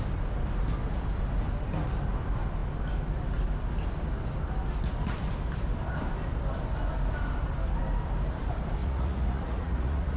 Shihjia Junior High School, Kaohsiung - Shihjia Junior High School
Standing next to the school, Environmental Noise, Sony PCM D50